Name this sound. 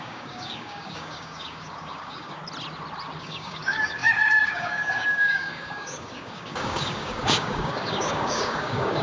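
rooster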